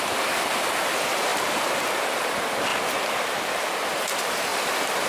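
Ocean surf washing onto a sandy beach: a steady hiss of small breaking waves.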